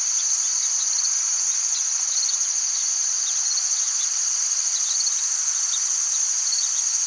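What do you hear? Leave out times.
Crickets chirring: a steady, high-pitched trill that does not let up.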